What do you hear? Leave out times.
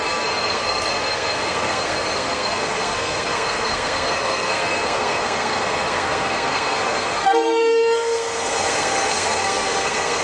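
KiwiRail DFB-class diesel-electric locomotive standing with its engine running at a steady hum.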